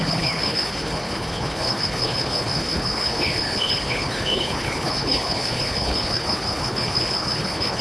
Taomi River, 埔里鎮桃米里 - Insect sounds
Early morning, Birds singing, Insect sounds
Zoom H2n MS+XY